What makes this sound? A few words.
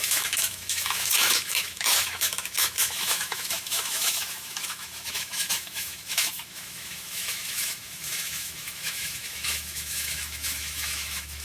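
plastic bag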